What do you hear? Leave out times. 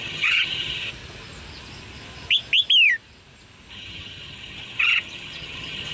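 Red-whiskered bulbul calling.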